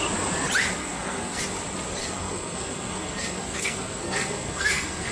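Long-tailed macaques in a troop giving several short, shrill squeals over a steady high buzz of insects.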